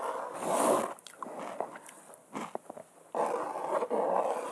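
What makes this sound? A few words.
canvas scraping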